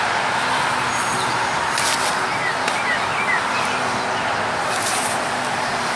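Steady outdoor background hiss with a few short, faint bird chirps two to three seconds in, and a single sharp click a little before them.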